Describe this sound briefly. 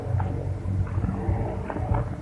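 Outdoor background rumble, low and steady, with faint scattered ticks.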